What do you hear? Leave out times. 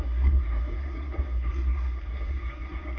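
Water rushing along the hull of a sailboat under sail, with wind buffeting the microphone in a heavy low rumble.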